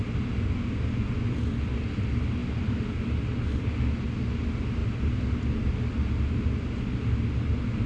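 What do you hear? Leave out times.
Carpet-cleaning machine running with a steady low rumble, working through the hose on a plastic hand tool set on the carpet.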